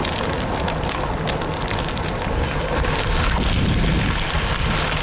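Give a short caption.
Gravel-bike tyres rolling over a gravel road, a steady dense crackle of small stones, with wind rushing over the microphone of the moving camera.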